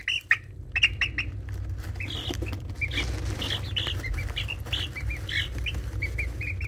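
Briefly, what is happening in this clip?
A group of 4½-week-old chicks peeping and chirping in quick, short, high calls, with a few sharp taps.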